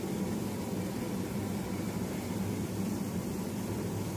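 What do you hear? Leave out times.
Impulse turbine test rig running: the nozzle's water jet drives the spinning runner inside its casing, fed by a centrifugal pump. A loud, steady rush of water over a steady mechanical hum.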